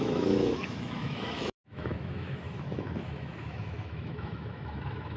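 Steady street noise of vehicle engines and traffic, broken by a brief drop to silence about two seconds in.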